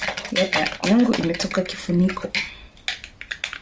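A woman speaking briefly, then several sharp clicks and light clacks of a plastic compact powder case being picked up and handled.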